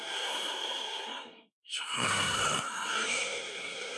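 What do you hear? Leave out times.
A sleeping person snoring.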